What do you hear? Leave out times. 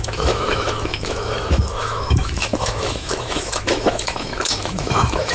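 Chewing and mouth sounds of people eating rice and vegetables with their hands close to the microphone, with a scatter of small sharp clicks.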